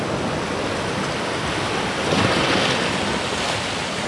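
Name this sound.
ocean waves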